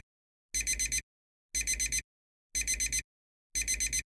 Sound effects > Objects / House appliances
BEEPTimer-Samsung Galaxy Smartphone, CU Alarm Clock Nicholas Judy TDC
A timer or alarm clock beeping.
alarm, beeping, clock, Phone-recording, timer, times-up, wake-up